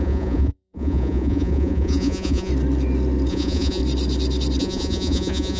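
Hand-held brass wire brush scrubbing diecast metal toy-truck parts in quick back-and-forth strokes, taking off the paint left after caustic stripping. A brief cut to silence comes about half a second in, and a steady low hum runs underneath.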